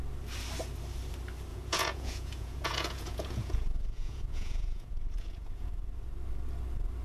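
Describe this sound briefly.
Richardson's ground squirrel moving about in a wooden hide: claws scraping and pattering on the wooden floor and rustling wood shavings, in scattered short scratches and clicks.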